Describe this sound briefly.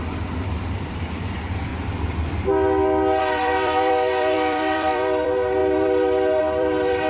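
Arkansas & Missouri ALCO diesel locomotive's air horn.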